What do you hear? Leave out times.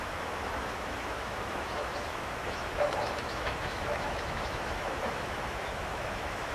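Open-air rural ambience: a steady background hiss with a few short bird chirps.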